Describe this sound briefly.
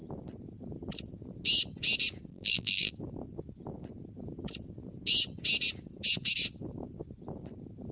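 Male black francolin calling over and over.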